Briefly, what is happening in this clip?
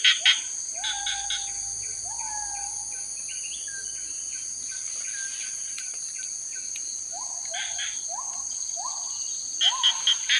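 Steady high-pitched insect drone with birds calling over it.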